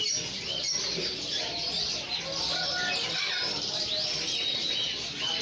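Many caged budgerigars chirping and chattering at once, a dense stream of short, quick chirps with a few brief flutters mixed in.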